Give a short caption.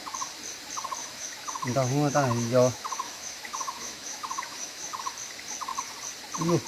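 Insects chirping.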